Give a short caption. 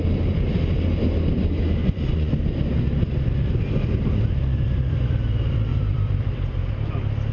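Motorcycle riding at road speed, heard from a camera mounted on the bike: wind rushing over the microphone over the engine's drone.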